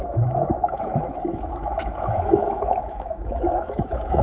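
Muffled underwater water noise heard through a submerged camera: sloshing and gurgling with scattered small knocks.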